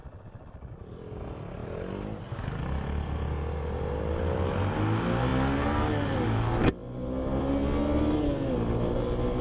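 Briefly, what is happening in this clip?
Motorcycle engine pulling hard and rising in pitch.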